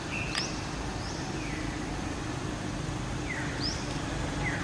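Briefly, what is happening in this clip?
Forest ambience.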